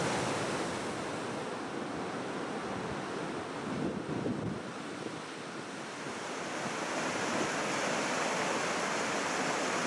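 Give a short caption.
Fast floodwater of a river swollen by thaw and rain, rushing through rapids and churning into white water.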